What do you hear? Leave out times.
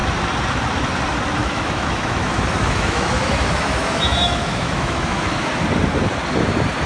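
A fire engine's diesel engine running as the rig pulls away, mixed with steady street-traffic noise.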